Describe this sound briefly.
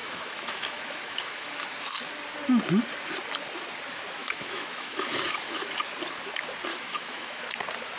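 Close-miked mukbang eating sounds: wet mouth clicks and smacks while chewing, and fingers mixing rice on a banana leaf.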